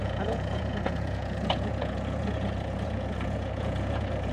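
Tractor diesel engine running steadily under load while its rotavator's blades churn through soil, with two sharp clicks about a second and one and a half seconds in.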